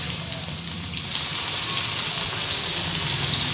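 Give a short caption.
Noodle pakora balls deep-frying in hot oil in a kadai: a steady sizzle of bubbling oil.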